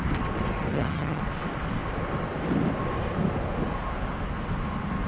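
Wind rushing over the microphone of a camera on a moving fat bike, with a steady low rumble of tyres on wet pavement.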